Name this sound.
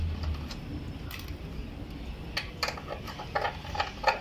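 wire connectors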